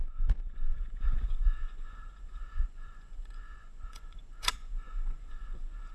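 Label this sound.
shotgun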